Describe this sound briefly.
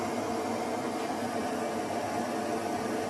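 A loud, steady drone that holds even throughout.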